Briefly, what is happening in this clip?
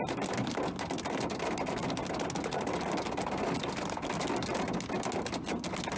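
Hail coming down hard: a dense, rapid clatter of small hailstones striking the pavement.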